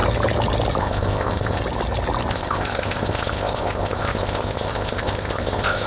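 Beef curry simmering in a large pot, its thick gravy bubbling with many small pops over a steady hiss and a low hum.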